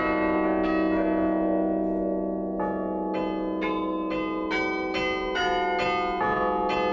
Namur, Belgique - Namur carillon
Recording of the Namur carillon inside the tower, on the evening of the terrible tempest, 2010, july 14. The player is Thierry Bouillet.